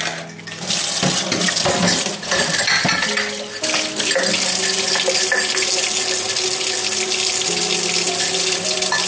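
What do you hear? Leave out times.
Tap water running into a stainless steel sink while glass jars are washed, with glass knocking and clinking against the sink.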